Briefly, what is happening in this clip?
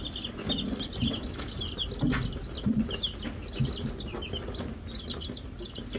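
A brood of Wyandotte chicks peeping without pause, many short high cheeps overlapping, with a few soft thumps in between.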